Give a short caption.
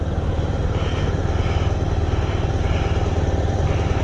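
Motorcycle engine idling steadily while the bike stands parked.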